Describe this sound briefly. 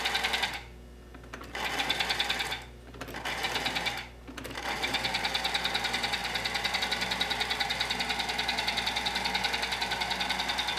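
Vintage American Flyer model train's electric motor and gearing running with a fast, even whirr.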